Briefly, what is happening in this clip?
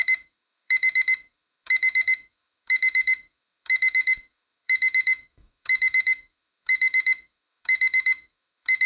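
Electric kitchen timer alarm going off.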